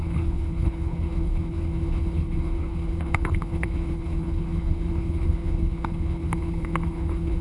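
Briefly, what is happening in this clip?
Motorboat engine running steadily at speed while towing a water skier, a constant drone with the rush of the wake.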